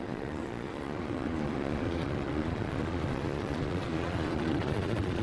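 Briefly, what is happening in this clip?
Automatic car wash brushes and water spray working over the car, heard from inside the cabin.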